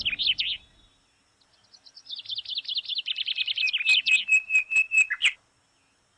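A songbird singing in two phrases of rapid high chirps. The first stops about half a second in. The second, longer phrase starts after a short pause and ends in a string of quick evenly spaced notes, about five a second.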